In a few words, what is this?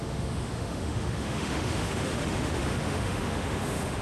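ocean waves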